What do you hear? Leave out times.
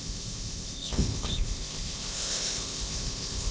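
Road and wind noise from a moving vehicle.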